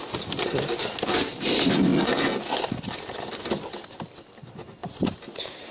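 Opel Astra G's plastic air filter housing being handled and pressed shut: irregular plastic rustling and scraping with scattered clicks, loudest about one and a half seconds in, and a sharp click near the end.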